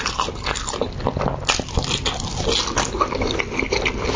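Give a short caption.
Close-miked chewing of a mouthful of crab bibimbap: a dense run of wet mouth clicks, smacks and small crunches.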